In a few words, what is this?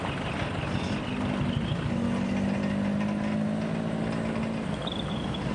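truck engine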